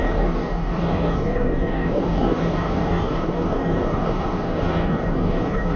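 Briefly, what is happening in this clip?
Helicopter in flight heard from inside the cabin: steady turbine and rotor noise with a low hum and a thin, constant whine.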